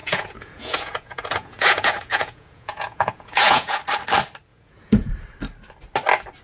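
Plastic holster shell being turned and handled: clusters of short sharp clicks and scrapes with brief pauses between them.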